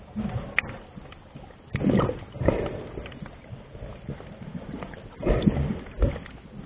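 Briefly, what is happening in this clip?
Muffled underwater sound picked up by a submerged camera: scattered clicks and knocks.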